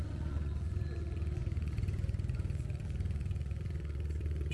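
An engine idling close by, with a low, rapid, even putter. A short sharp click near the end.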